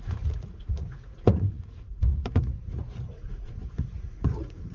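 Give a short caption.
Scattered sharp knocks, clicks and rustles from handling a mud crab and tying its claws with twine on a boat deck.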